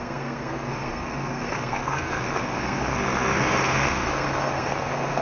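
Steady low machine hum under a rushing noise that swells around the middle and fades again.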